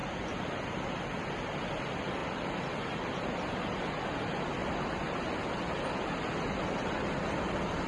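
Steady rush of ocean surf breaking on a beach, growing slightly louder toward the end.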